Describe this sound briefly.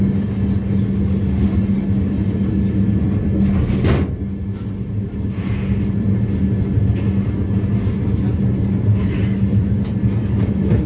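Steady rumble with a constant hum from inside an Indian Railways Duronto Express coach.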